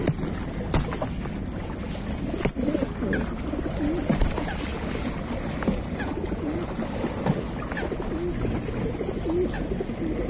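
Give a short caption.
Rock pigeon cooing in low, wavering coos.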